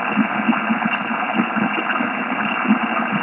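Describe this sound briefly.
Yaesu FT-1000MP transceiver's speaker giving out the steady hiss and static of the 11-metre band on upper sideband, with no station coming through. The sound is thin and has no highs, clipped above about 3 kHz by the receiver's filter.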